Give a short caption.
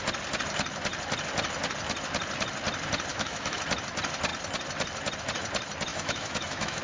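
Vintage stationary engines, including a Ruston, running and firing in an even, rapid rhythm.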